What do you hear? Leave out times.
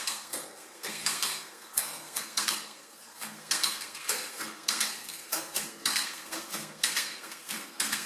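Shimano SLX 12-speed rear derailleur shifting the chain up and down the cassette of a spinning rear wheel.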